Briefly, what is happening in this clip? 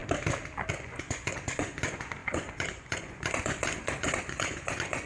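Paintball markers firing.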